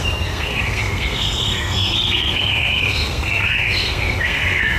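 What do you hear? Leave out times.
Small birds chirping and twittering, many short overlapping calls one after another, over a low steady background rumble.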